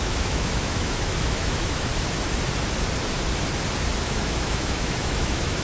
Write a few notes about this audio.
Les grondements du Chéran au barrage de Banges .